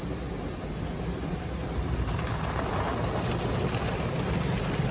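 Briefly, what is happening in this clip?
Automatic gantry car wash heard from inside the car's cabin: rotating brushes and water spray washing over the body and glass, a steady rushing noise.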